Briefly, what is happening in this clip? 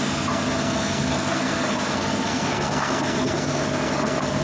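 Mazak INTEGREX 400 SY CNC multitasking lathe standing powered up: a steady machine hum with a constant whine above it, and a few light ticks.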